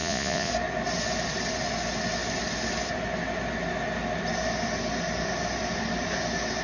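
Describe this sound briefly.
Steady drone of a stain-removal spotting machine running, an even motor hum with a few constant tones that does not change while the spot is worked.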